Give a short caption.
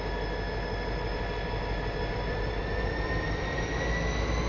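BL class diesel-electric locomotive with an EMD 16-645 turbocharged two-stroke engine, working under load as it gets a train of empty grain wagons under way. Steady heavy engine noise.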